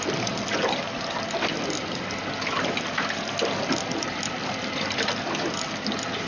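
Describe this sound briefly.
Water lapping and splashing against the hull of a small fishing boat, with scattered small ticks and knocks.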